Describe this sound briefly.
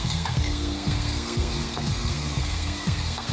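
Marinated ribeye steak strips sizzling in a hot oiled wok on high heat. The sizzle starts suddenly as the meat hits the oil and keeps going steadily, with a metal spoon stirring and now and then clicking against the pan.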